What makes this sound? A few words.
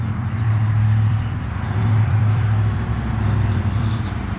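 machine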